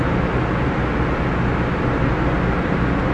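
Steady low hum with a soft hiss over it, unchanging throughout: background room and microphone noise.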